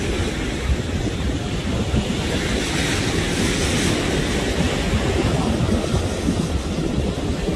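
Steady, low, crackling rumble of a Falcon 9's first-stage engines heard from miles away, mixed with wind on the microphone.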